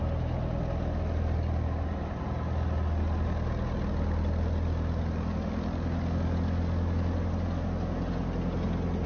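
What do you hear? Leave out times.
Wheat thresher running steadily while being fed straw: a continuous low engine hum with the rushing noise of the blower and straw passing through the machine.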